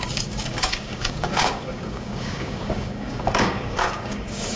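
About five scattered sharp clicks and knocks from paper and objects being handled on a cashier's counter, the loudest about a second and a half and about four seconds in, over a low steady room hum.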